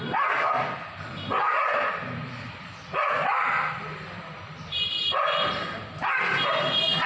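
A pack of free-roaming street dogs barking at one another in an aggressive standoff, with loud outbursts coming every second or two and a lower rumbling noise between them.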